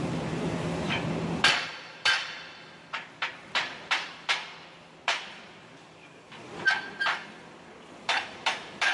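About a dozen hammer blows, irregularly spaced, driving a curved steel band down into a circular welding fixture; some strikes carry a short metallic ring. A steady shop noise runs until it cuts off just before the first blow.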